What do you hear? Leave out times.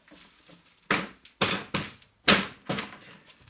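Workshop handling noise: light rustling and shuffling.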